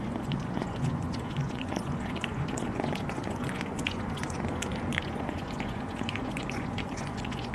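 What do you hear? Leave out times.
Two kittens chewing and tearing slices of raw beef, with many quick, irregular wet clicks and smacks of biting. A low steady hum runs underneath.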